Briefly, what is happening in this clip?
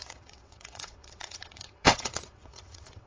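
Two sharp taps.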